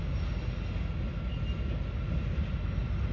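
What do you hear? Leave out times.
Freight train rolling through a rail yard, a steady rumble of cars on the track that holds throughout, with heavy wind buffeting the microphone.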